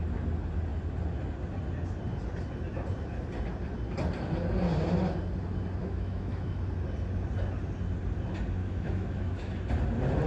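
Steady low rumble of a moving vehicle, with people's voices briefly about four seconds in and again near the end.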